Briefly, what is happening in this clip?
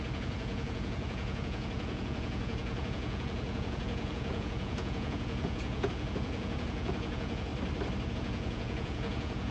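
Steady machine hum, like a motor running continuously, holding several fixed low tones.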